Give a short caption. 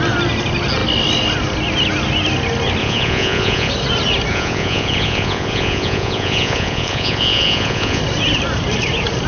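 Birds calling outdoors: many quick, high chirps all through.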